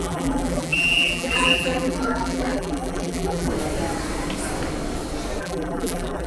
Quartier Nord, Bruxelles, Belgique - Bruxelles Nord
Long ambience of the platforms in the big train station of Brussels North.
Schaarbeek, Belgium, 12 March 2016